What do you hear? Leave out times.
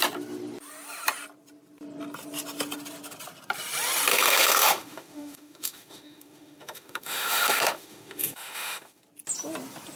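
Cordless drill running in repeated short bursts as it bores into wooden boards.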